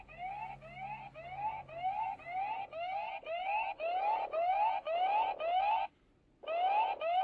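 Xiaomi Mi Smart Home gateway's alarm siren sounding: a repeating rising whoop, about two a second, growing louder about three seconds in, breaking off briefly near the end and then starting again. It is the intruder alarm set off by a motion sensor picking up movement while the system is armed.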